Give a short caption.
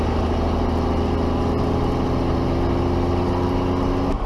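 The 1973 M342A2 deuce-and-a-half's multifuel diesel engine pulling the truck under way.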